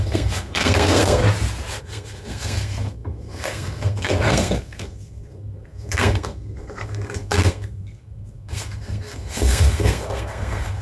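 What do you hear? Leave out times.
Duct tape being pulled off the roll and torn in a string of short ripping sounds.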